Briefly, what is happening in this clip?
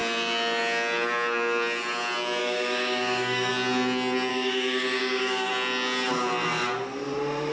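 Delta Shopmaster benchtop thickness planer running and planing a board.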